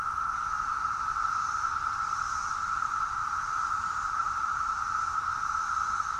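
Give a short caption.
Dense chorus of 17-year periodical cicadas: one steady, loud, unbroken droning whine.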